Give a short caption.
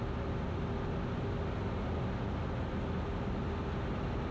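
Single-engine Cessna's piston engine and propeller droning steadily in flight, heard loud from inside the cockpit. The pitch holds constant throughout.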